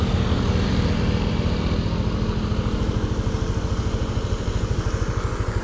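Small motor scooter engine running under the rider, settling into a quick, even pulsing idle in the second half as the scooter comes to a stop, with a steady hiss over it.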